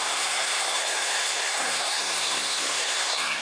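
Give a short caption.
Corded Ryobi circular saw cutting into a timber beam, its motor whining steadily with the rasp of the blade in the wood.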